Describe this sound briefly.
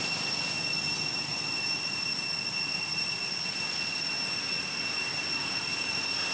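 Steady high-pitched insect drone, typical of cicadas in tropical forest, holding one unchanging whine with overtones above a constant hiss.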